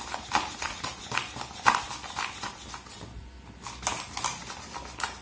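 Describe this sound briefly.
Manual whisk beating instant coffee, sugar and cold water in a clear plastic tub: rapid, rhythmic clicking and tapping of the whisk against the plastic as the mixture is whipped toward a foam.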